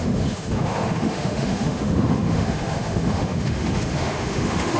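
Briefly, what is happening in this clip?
Small-gauge live-steam locomotive hauling ride-on passenger cars along the track.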